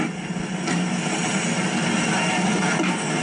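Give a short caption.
Steady hiss of old Hi8 camcorder tape being played back, with a few sharp clicks and knocks.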